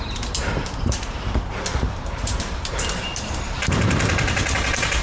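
Airsoft gun firing a rapid full-auto burst, a fast even string of sharp clicks, starting about four seconds in and lasting over a second, with a few scattered single clicks before it.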